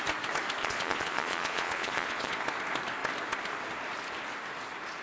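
Audience applauding, a dense clatter of many hands clapping that slowly fades toward the end.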